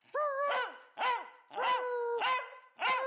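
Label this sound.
dog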